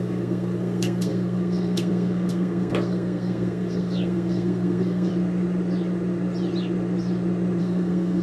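Steady hum of an industrial sewing machine's motor running while the needle is idle, with two sharp clicks early on. Small birds chirp over it, short high falling calls about two a second from a third of the way in.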